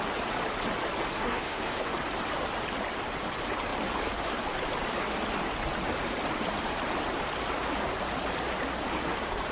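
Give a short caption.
Mountain creek rushing over boulders in a small waterfall.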